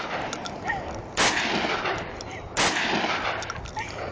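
Saiga-12 semi-automatic 12-gauge shotgun firing two shots, about a second and a half apart.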